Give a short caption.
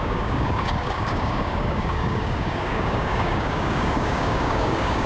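Steady wind and road noise on a handlebar-mounted camera during a road-bike ride in traffic.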